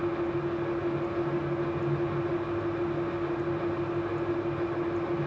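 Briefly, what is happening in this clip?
1972 Weiler Matador SV lathe running under power while a single-point tool cuts an M18x1.5 thread pass: a steady machine hum with one constant tone over the even noise of the cut.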